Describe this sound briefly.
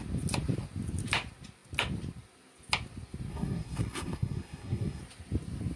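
Kitchen knife chopping green chile pepper on a wooden cutting board.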